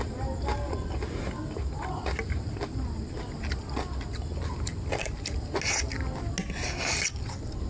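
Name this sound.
cutlery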